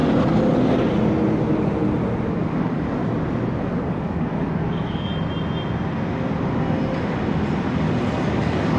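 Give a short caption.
Fairly heavy city street traffic: a steady flow of cars, buses and trucks passing, engine and tyre noise.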